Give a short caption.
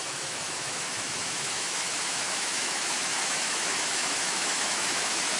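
Small waterfall splashing down onto rock and into a shallow pool.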